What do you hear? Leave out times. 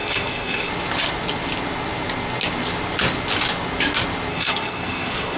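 Scattered light taps and paper crinkles as card stock, paper and a foam stamp are handled on a paper-covered table.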